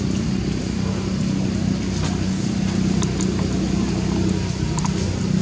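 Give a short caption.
A steady low engine-like hum, with a few faint scattered clicks over it.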